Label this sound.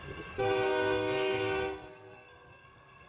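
locomotive horn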